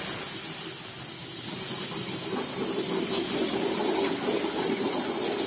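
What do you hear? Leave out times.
CNC plasma cutting torch cutting steel plate.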